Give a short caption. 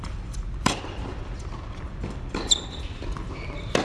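A tennis rally on an indoor hard court.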